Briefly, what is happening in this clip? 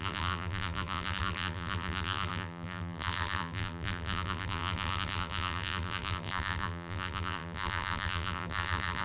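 Budget custom mechanical keyboard being typed on continuously at a steady, fast pace: a dense run of key clacks with no breaks.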